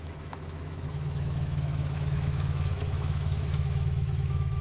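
Engine of a Toyota pickup mini truck idling with a steady low rumble, a little quieter for the first second as the truck comes to a stop.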